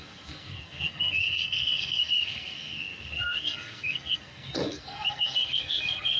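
Birds chirping and warbling on and off, high-pitched, with a single knock about five seconds in.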